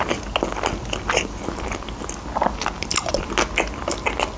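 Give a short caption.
A person chewing a mouthful of sushi roll with the mouth closed, a run of small irregular wet clicks and smacks.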